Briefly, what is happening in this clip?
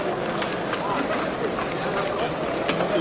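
Indistinct voices of several people talking at once in a large hall, with scattered small clicks and knocks.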